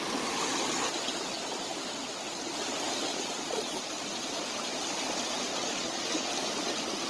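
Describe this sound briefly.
Shallow rocky river rushing over stones: a steady, even wash of water noise.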